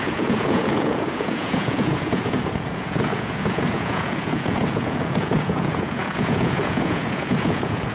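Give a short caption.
Mascletà aérea fireworks overhead.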